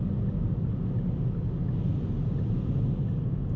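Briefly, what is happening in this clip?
Hyundai i30 N's 2.0-litre turbocharged four-cylinder pulling in a high gear at well over 170 km/h, heard inside the cabin under heavy wind and tyre noise. The engine note climbs slowly as the car gains speed.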